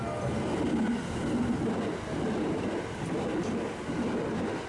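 Limited express electric train passing through a station platform at speed. Its wheels rumble along the rails with a regular clatter as the wheelsets cross the rail joints.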